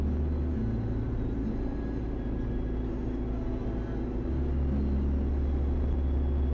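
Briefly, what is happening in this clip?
Car cruising at highway speed, heard from inside the cabin.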